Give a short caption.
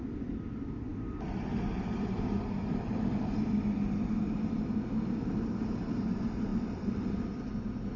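Boeing 777's jet engines running at taxi power.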